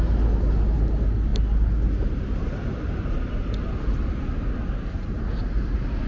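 Outdoor city ambience: a steady low rumble of traffic and open air that eases slightly after about two seconds, with a couple of faint high ticks.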